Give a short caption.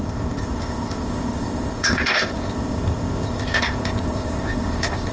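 Small hard clicks from hands fastening an antenna cable connector and its fittings on a sailboat's masthead.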